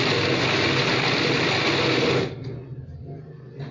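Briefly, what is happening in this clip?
Black cast-iron sewing machine stitching a seam that joins two cotton pajami panels.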